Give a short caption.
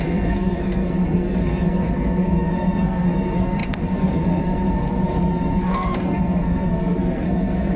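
Steady cabin noise of an Airbus A320 taxiing with its engines at idle.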